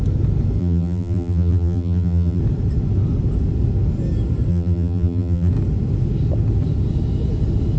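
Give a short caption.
Steady low rumble of jet engines and rushing air inside an airliner cabin during the descent to landing.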